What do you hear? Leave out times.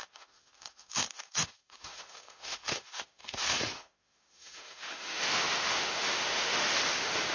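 Hot tent fabric being handled on snow: a run of sharp rustles and crinkles as the packed tent is opened.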